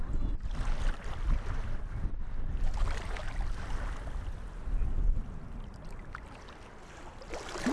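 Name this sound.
lake waves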